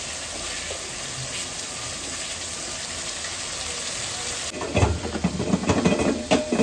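Spiced meat masala sizzling and bubbling in a metal kadai, a steady hiss. About four and a half seconds in comes a couple of seconds of louder scraping and knocking from the metal spatula stirring it in the pan.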